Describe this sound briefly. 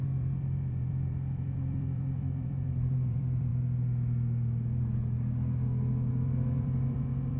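Yamaha MT-09 SP's inline three-cylinder engine heard from the rider's seat while riding, its note sagging slowly.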